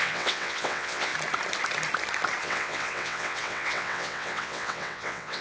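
Audience applauding in a theatre, the clapping thinning and dying away near the end.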